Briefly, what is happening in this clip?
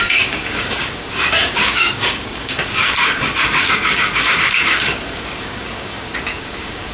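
Hand scraper rasping old paper and white coating off a water-wetted wall in quick repeated strokes, in two runs with a pause between.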